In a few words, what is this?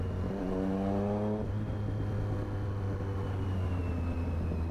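motorcycle engine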